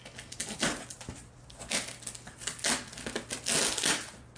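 Kitchen knife slicing through packing tape on a cardboard box, with the tape and cardboard flaps crinkling and ripping as they are pulled apart: a series of short scrapes and rips, the loudest near the end.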